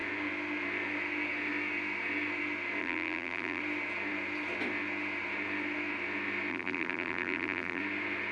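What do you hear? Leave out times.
Front-loading washing machine running its wash, the drum turning a wet blanket, with a steady motor hum and whine.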